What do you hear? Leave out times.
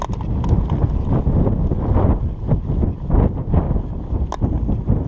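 Trek Slash 8 full-suspension mountain bike rolling down a rocky singletrack, its tyres, chain and frame rattling and knocking irregularly over stones, with wind buffeting the camera microphone.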